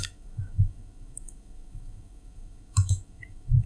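A computer mouse clicked twice in quick succession about three seconds in, against quiet room tone.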